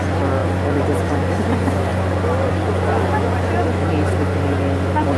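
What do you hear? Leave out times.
Spectators chattering in the stands, several voices at once but no clear words, over a steady low hum.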